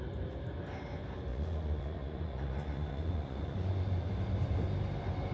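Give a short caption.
Vario LF low-floor tram running on rails, heard from the driver's cab.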